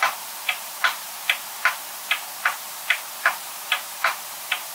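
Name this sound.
clock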